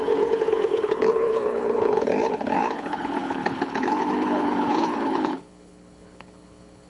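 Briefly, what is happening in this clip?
Yamaha YZ250 two-stroke dirt bike engine revving hard up and down as the bike climbs a hill, its pitch rising and falling over and over.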